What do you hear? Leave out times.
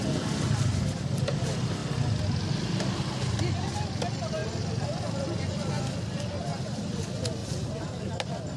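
Heavy knife chopping through mubara (trevally) on a wooden chopping block: repeated sharp knocks at irregular intervals, heard over crowd chatter and a steady low hum.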